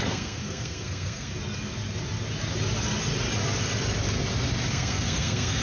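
Small electric RC 4x4 trucks, an MN99S and a WPL C24, driving over grass, heard over a steady low rumble. A brief sharp sound comes just after the start.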